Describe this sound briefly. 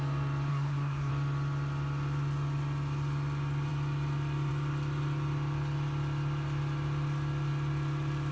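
Outboard motors on a speedboat, 40 hp Yamahas among them, running together at a steady high cruising speed, with the rushing wash of the wake underneath.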